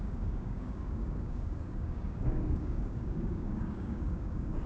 Berlin, Plänterwald, Spree - Sunday afternoon ambience
Plänterwalk, river bank, opposite of cement factory and heating plant Klingenberg. place revisited, cold winter afternoon, sounds from the power station.
(Sony PCM D50, DPA4060)
Berlin, Germany, 26 January